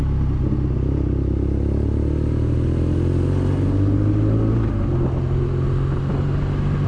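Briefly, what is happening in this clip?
BMW R nineT's air/oil-cooled boxer twin running under way, its pitch rising and falling repeatedly with the throttle, over steady wind and road noise.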